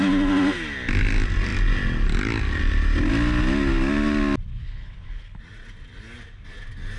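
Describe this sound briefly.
Honda CRF450R dirt bike's four-stroke single-cylinder engine heard up close from the bike while riding, revving up and down over and over as the throttle opens and closes and the gears change.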